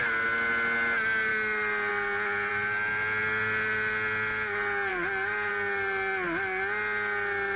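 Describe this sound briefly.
A Honda sportbike's engine running hard on track, heard onboard.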